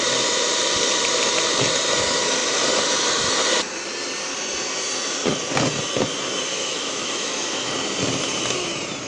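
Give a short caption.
Electric hand mixer running steadily at speed, its beaters whisking egg yolks and sugar until they thicken and grow in volume.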